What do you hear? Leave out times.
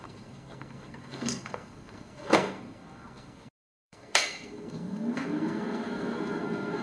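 Havells air fryer: clicks and knocks of tongs turning samosas in its metal basket.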